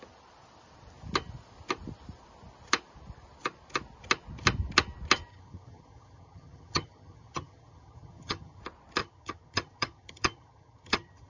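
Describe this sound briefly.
Chef's knife chopping onion on a wooden cutting board.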